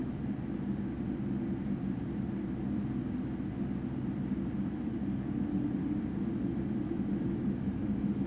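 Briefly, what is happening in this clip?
Cabin noise of a Boeing 787-9 taxiing onto the runway: a steady low hum from its General Electric GEnx engines at idle thrust over a faint hiss, heard from inside the cabin.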